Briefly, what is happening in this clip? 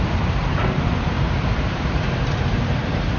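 Caterpillar tracked excavator's diesel engine running steadily under load, with a few scrapes and knocks of rock against the bucket.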